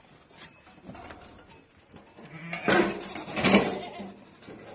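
Bleating sheep or goats: two loud, harsh calls close together about three seconds in, with fainter sounds between.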